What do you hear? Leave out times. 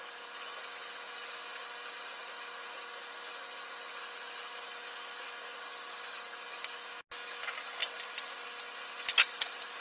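A steady background hum throughout.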